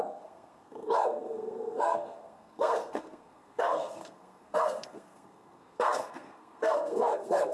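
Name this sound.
dog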